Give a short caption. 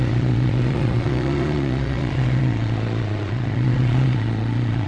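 Quad bike (ATV) engine running under throttle on a dirt track, its note rising and falling as the rider works the throttle.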